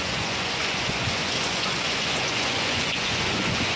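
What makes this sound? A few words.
rain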